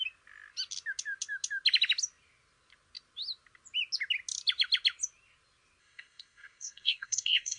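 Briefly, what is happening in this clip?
Recorded calls of assorted bird species played back one after another from a bird-sounds soundboard: fast trills, repeated chirps and whistled notes.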